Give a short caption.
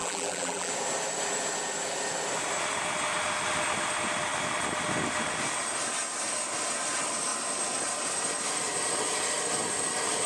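Aircraft refuelling equipment, a fuel truck's engine and pump running steadily at idle.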